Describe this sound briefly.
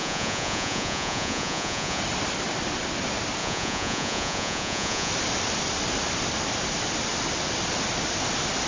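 Flood-swollen creek pouring through a narrow rock gorge as a waterfall of whitewater, running high after heavy rain: a loud, steady rushing that does not let up.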